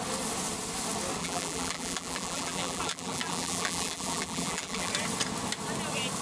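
Radish cake (char kuih kak) stir-frying and sizzling in a wok, with a metal spatula clanking and scraping against the pan at irregular intervals. Background chatter runs underneath.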